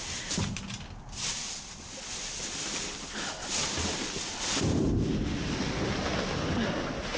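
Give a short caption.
Clear plastic trash bags rustling and crinkling as they are pushed and dragged about with a reacher-grabber pole. A few knocks are heard.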